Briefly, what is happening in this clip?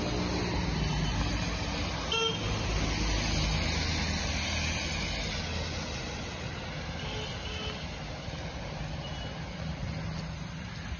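Road traffic on a wet street.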